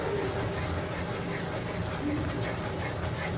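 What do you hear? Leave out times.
Silicone spatula stirring hot sugar syrup into ghee-roasted gram flour in a non-stick kadhai.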